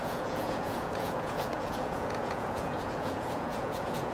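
Electric nail file with a sanding bit buffing callused skin on a toe, a steady motor whine over a sanding hiss.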